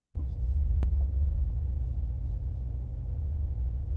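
The Mercedes-AMG E 63 S's 4.0-litre twin-turbo V8 idling steadily at a standstill before a full-throttle acceleration run, a low, even rumble that starts abruptly. A single sharp click comes about a second after it starts.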